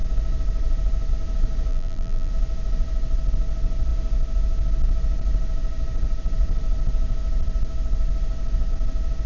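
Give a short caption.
Helicopter in flight heard from inside the cabin: loud, steady rotor and engine rumble with a constant high whine over it.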